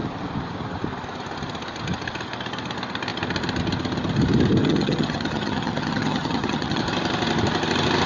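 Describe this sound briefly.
1922 Matchless Model H motorcycle's V-twin engine running as the sidecar outfit rides away, turns and comes back past.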